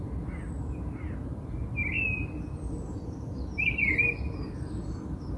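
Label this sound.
bird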